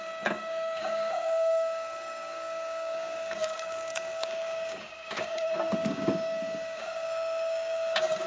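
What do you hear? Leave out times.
Split Fire 1165 electric log splitter running with a steady motor hum while short hickory chunks are split.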